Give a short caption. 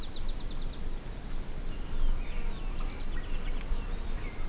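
A turkey calling.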